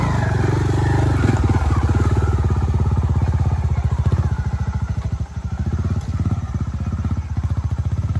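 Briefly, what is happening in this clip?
Trials motorcycle engine running at low revs while the bike is ridden over logs on a steep slope.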